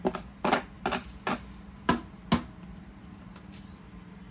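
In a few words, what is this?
chopsticks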